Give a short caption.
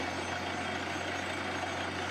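Truck-mounted compressor borewell drilling rig running steadily while drilling: the engine and air compressor at a constant load, with a fast, even chatter from the drill working in the hole.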